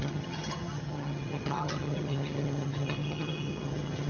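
Busy street ambience: a steady low hum of motorbike traffic under background chatter, with a brief high-pitched tone about three seconds in.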